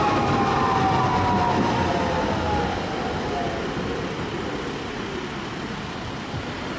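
A tram's traction motors whining as it slows, several tones together falling steadily in pitch and dying out about three and a half seconds in, over the rumble of the running gear; the whole sound grows quieter as the tram moves away or comes to a halt.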